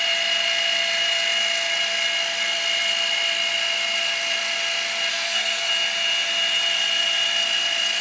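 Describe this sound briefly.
TOS FN20 milling machine dry face-milling a small part with a Tungaloy face mill: a steady multi-tone machine whine.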